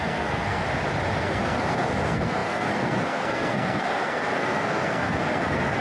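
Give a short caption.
Ocean surf: a steady rush of small waves breaking and white water washing in.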